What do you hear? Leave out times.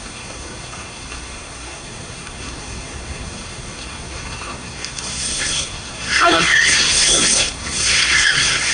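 Shimano Nasci 2500 spinning reel being cranked while a hooked fish is played.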